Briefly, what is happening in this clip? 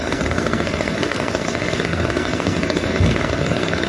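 A chainsaw running steadily at an even speed.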